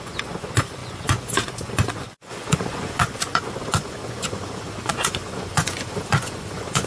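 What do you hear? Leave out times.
A hand tool striking wood or bamboo.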